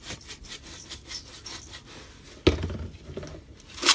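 Spice shaker being shaken over raw chicken thighs in a bowl: quick, light rattling strokes, one knock about two and a half seconds in, then a burst of faster, louder shaking near the end.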